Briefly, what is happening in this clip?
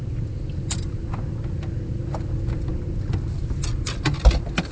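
A steady low motor drone with a faint hum in it runs throughout.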